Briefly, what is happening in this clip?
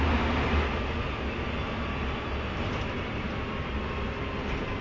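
Tatra truck driving along a rough track, heard from inside the cab: steady diesel engine running with cab noise and rattle.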